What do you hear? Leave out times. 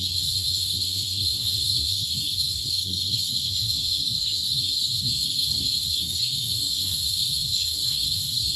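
A steady, high-pitched chorus of crickets and cicadas over a low rumble. A bird chirps a few times in short groups of three quick notes.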